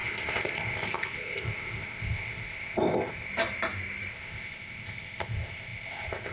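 Lemon juice being poured from a glass into a stainless steel pot of hot milk, with small splashing and trickling, and a sharp clink against the pot about two and a half seconds in, then a spoon starting to stir the milk near the end.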